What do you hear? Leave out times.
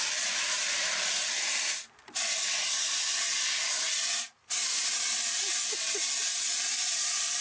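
Handheld fire extinguisher discharging onto a burning car's front end.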